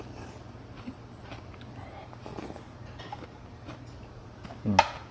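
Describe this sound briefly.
Metal spoon and chopsticks scraping and clinking against a large ceramic bowl as the last of the noodles and broth are scooped up.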